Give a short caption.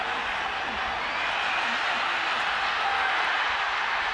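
Stadium crowd cheering.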